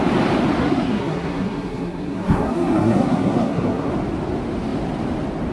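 Sea waves breaking and washing on the shore, swelling near the start and again about halfway through.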